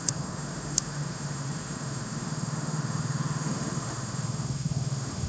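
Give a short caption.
Outdoor background: a steady low hum and a thin, high, steady whine.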